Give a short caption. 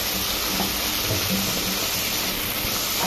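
Potatoes in spice paste and a little water sizzling and bubbling in a wok as they are cooked down, with a spatula now and then knocking and scraping against the pan.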